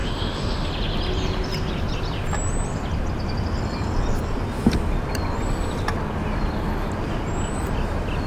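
Outdoor background noise, a steady even hiss and rumble, with a few faint high bird chirps and small clicks now and then.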